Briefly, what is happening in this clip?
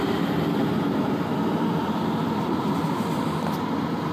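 Steady low mechanical rumble of airport ramp machinery, unbroken throughout.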